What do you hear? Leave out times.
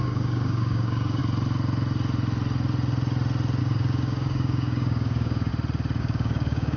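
Motorcycle engine running steadily as the bike is ridden along, its note holding even throughout.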